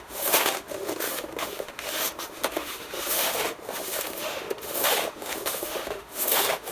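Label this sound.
floorball stick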